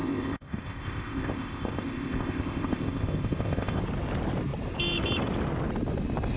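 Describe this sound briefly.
Royal Enfield motorcycle engine running under way, with wind and road noise.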